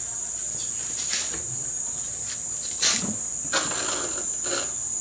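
A few short knocks and clatters as the upper door of a refrigerator is opened and a plate is set inside, the loudest about three seconds in. Under them runs a steady high chirring of crickets.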